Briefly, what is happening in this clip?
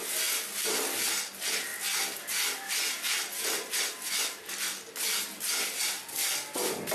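Crisp dry-roasted curry leaves, with dried red chillies and urad dal, being stirred in a pan.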